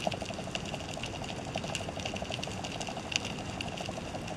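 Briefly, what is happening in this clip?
Underwater ambience, heard through a camera mounted on a speargun: a steady hiss and hum with many scattered clicks and crackles.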